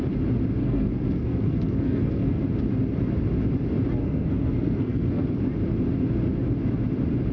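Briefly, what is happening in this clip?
Cabin noise inside a Ryanair Boeing 737-800 airliner on its descent to land: a steady low rumble and rush of the jet engines and the air streaming past the fuselage, heard from a window seat by the wing.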